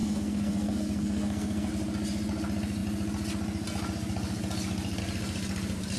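A small engine running steadily at idle: a constant low hum with a rapid, even pulse. A metal spatula clinks and scrapes faintly in a wok over it.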